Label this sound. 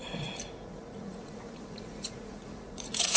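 chewing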